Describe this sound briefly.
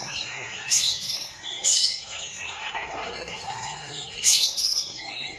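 Oriental magpie-robin (kacer) singing.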